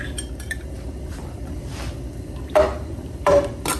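Metal kitchen utensils knocking against cookware while ginger-garlic paste goes into hot oil in a wok: a few faint clicks, then three sharp, ringing clinks in the second half.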